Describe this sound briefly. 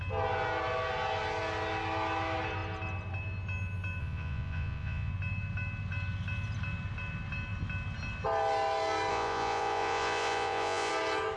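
Horn of GE C44-9W diesel locomotives sounding the grade-crossing signal, long, long, short, long, over the steady rumble of the diesel engines. After the last blast the locomotives pass and the freight cars roll by with a running clatter of wheels.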